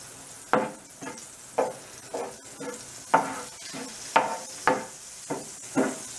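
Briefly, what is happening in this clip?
Butter and meat stock sizzling steadily in a nonstick frying pan.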